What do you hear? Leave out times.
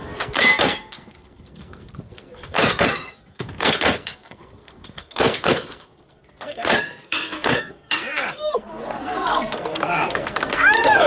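Two shooters' guns firing in rapid strings at steel targets, the hits ringing with a metallic clang after many shots.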